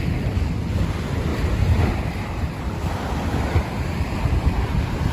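Wind buffeting the microphone in uneven gusts, over a steady wash of small waves on a lakeshore.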